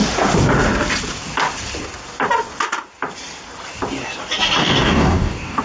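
Goats bleating: two long, raspy bleats, one at the start and one about five seconds in, with a few sharp knocks in between.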